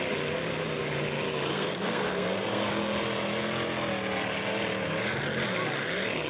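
Mud racer's engine running at high revs as the buggy ploughs through a deep mud pit. Its pitch holds fairly steady, then rises and falls several times near the end as the throttle is worked.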